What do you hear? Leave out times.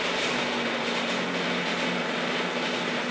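Freshly rebuilt 1998 Kawasaki KX80 two-stroke single-cylinder engine idling a little high, running steadily.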